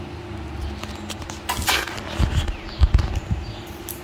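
Scattered knocks and low thumps, the loudest a quick cluster about three seconds in, over a steady low hum.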